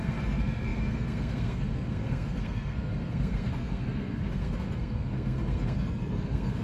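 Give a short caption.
Freight cars of a long manifest train rolling past a grade crossing: a steady, unbroken rumble of steel wheels on rail.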